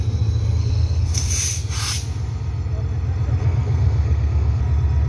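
Diesel locomotive engine rumbling low and steady as the train rolls slowly in along the platform, with a short burst of hiss about one and a half seconds in.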